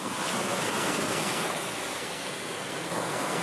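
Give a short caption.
Ocean waves washing in and receding.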